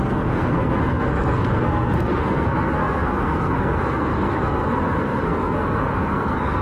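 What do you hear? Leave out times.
Steady rail-yard rumble of diesel locomotives running.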